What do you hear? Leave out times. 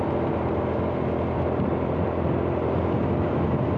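Motor scooter engine running under way, with rushing wind and road noise.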